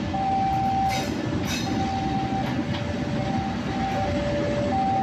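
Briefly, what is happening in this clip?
KAI passenger coaches rolling past on the rails: a steady rumble of wheels and running gear.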